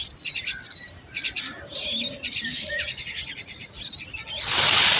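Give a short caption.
Nestlings begging at the nest with a rapid, high-pitched, wavering chatter while the parent feeds them.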